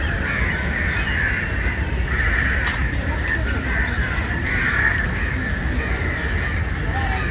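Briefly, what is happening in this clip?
Crows cawing repeatedly, several calls overlapping, over a low outdoor rumble.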